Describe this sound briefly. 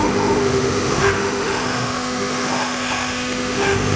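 Spindle of a 6040 CNC router running at speed: a steady whine made of several held tones.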